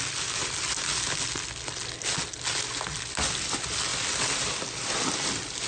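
Plastic bubble wrap crinkling and rustling as hands pull it open and peel it off a packaged album, with scattered sharp crackles and one louder crack about three seconds in.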